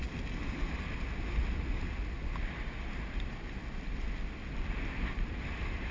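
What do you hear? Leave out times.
Wind buffeting an action camera's microphone while moving quickly over grass: a steady low rumble with a faint hiss above it.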